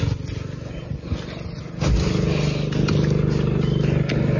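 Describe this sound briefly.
A vehicle engine running steadily.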